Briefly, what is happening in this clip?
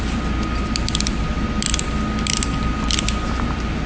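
A socket wrench with an extension ratcheting in scattered clicks and short runs of clicks as the oil pressure relief valve housing is tightened. Under it runs a steady workshop hum with a faint high whine.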